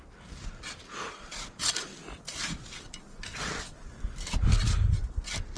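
Small sapper shovel digging into packed snow: a series of short crunching scrapes, roughly one or two a second, as snow is hacked loose and scooped out. A heavier low rumble comes in over the last second and a half.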